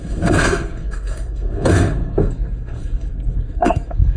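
Kitchen handling noises as food containers are taken out and moved: three short clattering sounds about a second and a half apart, the last a sharp click near the end.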